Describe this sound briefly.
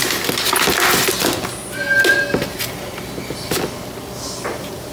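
Baby African grey parrot pecking at a metal bowl of seed mix.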